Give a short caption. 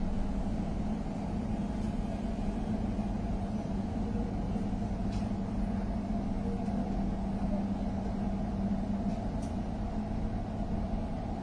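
Doha Metro train running along its track, heard from inside the front car.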